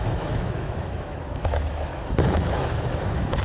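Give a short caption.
Aerial firework shells bursting high overhead: several sharp bangs at uneven gaps, with a brief crackling hiss just before the last one.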